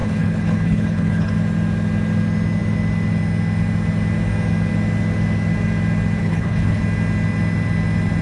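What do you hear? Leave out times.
Helicopter's engine and rotors running steadily, heard from inside the cabin: a loud, constant low drone with fainter steady whining tones above it.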